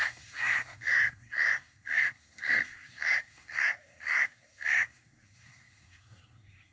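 Bird giving a rapid series of about ten harsh alarm calls, roughly two a second, stopping about five seconds in. These are the calls of a nesting bird upset by the dogs near its young.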